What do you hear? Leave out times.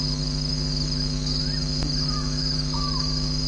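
Night ambience of a steady high insect trill, like crickets.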